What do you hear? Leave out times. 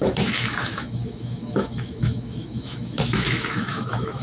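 Metal spoon stirring thick pancake batter in a plastic mixing bowl: faint, irregular scraping and wet stirring, with light clicks and knocks as the spoon hits the side of the bowl.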